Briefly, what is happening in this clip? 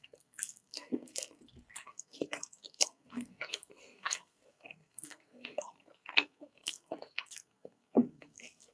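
Close-up eating sounds of a person chewing saucy sweet and sour chicken and rice, with frequent short, wet mouth smacks and clicks at an irregular pace.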